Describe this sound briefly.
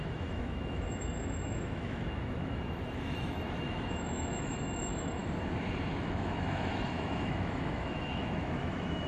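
Airbus A321neo's Pratt & Whitney geared turbofan engines heard from a distance.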